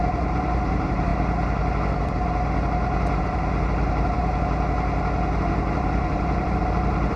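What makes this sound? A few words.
motorcycle engine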